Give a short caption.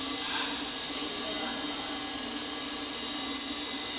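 Electric cistern water pump motor running with a steady hum and a thin high whine over it.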